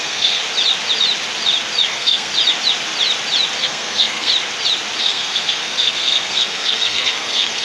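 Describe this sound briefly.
Heavy rain pouring down steadily.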